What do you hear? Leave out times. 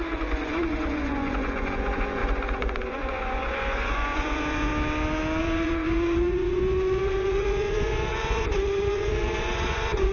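Superbike engine at high revs, heard onboard, accelerating hard through the gears.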